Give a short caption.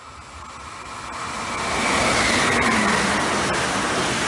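ETR 521 double-deck electric regional train approaching and passing.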